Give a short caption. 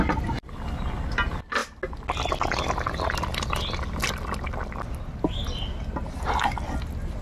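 Tomato chicken curry bubbling and sputtering in an iron wok over a wood fire, with scattered sharp knocks and clicks.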